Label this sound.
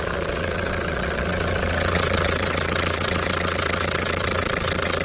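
diesel engine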